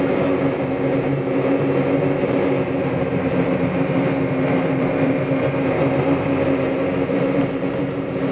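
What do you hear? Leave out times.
Motorboat engine running steadily at towing speed, holding an even pitch, with water rushing in the wake.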